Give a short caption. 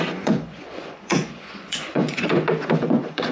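Jumper-cable clamp being handled and clamped on by gloved hands: rustling.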